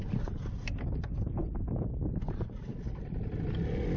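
Wind buffeting the microphone, then a small tiller-steered outboard motor running with a steady drone that comes up clearly about three seconds in.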